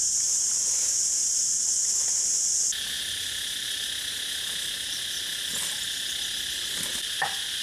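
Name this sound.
insects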